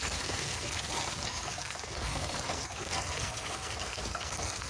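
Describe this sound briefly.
Staffordshire bull terriers panting and rustling through hay and long grass, with many small crackles over a steady hiss.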